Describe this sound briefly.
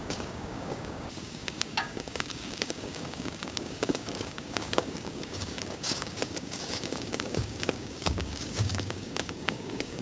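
Wood campfire crackling and popping, with sharp pops at irregular intervals over a soft hiss.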